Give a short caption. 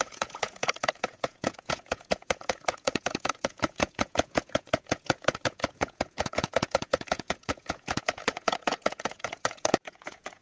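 Eggs being beaten with a metal spoon in a plastic tub.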